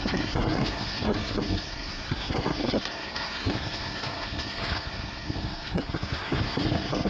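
Water rushing and splashing along the hull of a sailboat under way in choppy water, with wind buffeting the microphone; frequent short slaps and gusts over a steady rush.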